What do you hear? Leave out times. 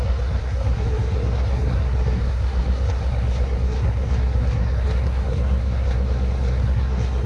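Mobile crane's diesel engine running steadily under load during a lift, with a faint, regular ticking over the drone.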